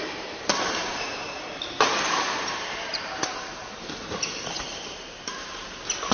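Badminton racquets hitting a shuttlecock in a doubles rally: three sharp hits, about half a second in, about two seconds in, and near the end, with a short ring after each.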